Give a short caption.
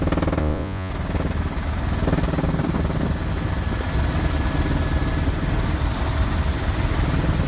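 Eurocopter AS350 B2 A-Star helicopter in flight, heard from inside its cabin: the steady, loud drone of its rotor and single turboshaft engine.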